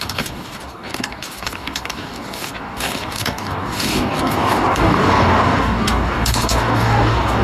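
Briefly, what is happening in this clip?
Scattered small clicks, taps and scrapes of hands gripping and working a plastic cable duct pipe.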